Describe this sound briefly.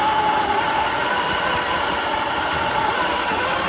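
Traxxas TRX-4 Ford Bronco RC crawler driving: its electric motor and gearbox give a steady whine that wavers slightly with the throttle.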